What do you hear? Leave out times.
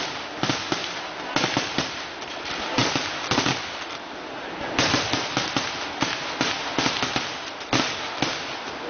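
Vedikkettu, a Kerala temple-festival fireworks display.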